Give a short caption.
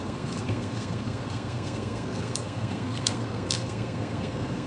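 Mouth sounds of a person chewing a burger and fries, with scattered small clicks and wet squishes as fries are picked up and dipped in sauce, over a steady low hum.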